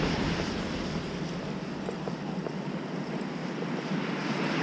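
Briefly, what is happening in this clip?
Sea surf breaking and washing up on a sandy beach, with wind buffeting the microphone.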